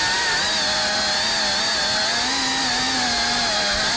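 FPV drone's electric motors and propellers whining in flight, the pitch wavering up and down as the throttle changes.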